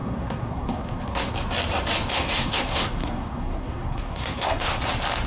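Serrated bread knife sawing through a burger's soft bun and crispy breaded fried chicken cutlet: quick, crunchy back-and-forth scraping strokes in two bouts.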